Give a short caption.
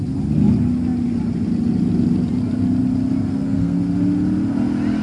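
Pickup truck's engine running hard on a timed run down a dirt track.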